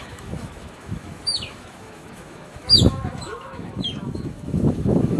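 Asian small-clawed otters giving short, high chirps that fall in pitch, five or so spaced through the clip, the loudest about halfway along with a knock under it. A rough rushing noise builds near the end.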